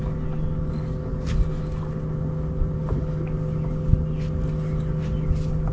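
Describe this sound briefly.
Steady electric hum of a bow-mounted trolling motor, holding one even pitch, with scattered light clicks and knocks.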